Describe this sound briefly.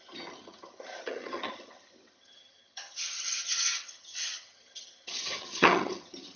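Copper pipe end of a finned baseboard heater element being scrubbed by hand: dry rasping rub strokes in several short bursts.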